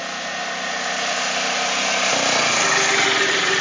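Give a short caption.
Road traffic: a bus and a three-wheeler auto-rickshaw driving past, their engines growing steadily louder as they approach, peaking as they pass.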